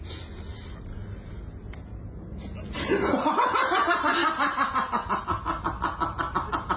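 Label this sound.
laughter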